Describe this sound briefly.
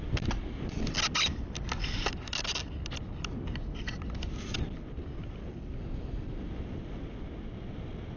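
Wind buffeting an action camera's microphone in paraglider flight: a loud, steady rumble.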